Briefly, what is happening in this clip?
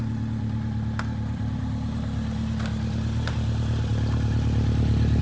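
Honda CB1100's air-cooled inline-four idling steadily through an aftermarket Yoshimura R77 full-carbon slip-on exhaust.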